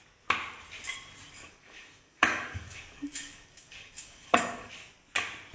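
Wooden rolling pin rolling chapati dough on a wooden rolling board (polpat): about five strokes, each starting with a sudden knock and trailing off, one to two seconds apart.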